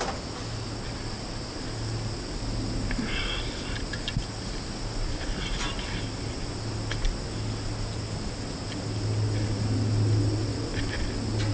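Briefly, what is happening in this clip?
Steady high-pitched insect chirring, cricket-like, over a low steady hum, with a few small clicks and rustles of handling.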